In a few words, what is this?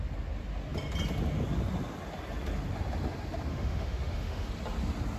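vehicle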